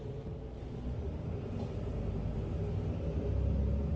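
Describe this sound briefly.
Passenger-cabin noise of a moving city bus on a wet road: a steady low running rumble with a constant hum and the hiss of tyres on wet asphalt.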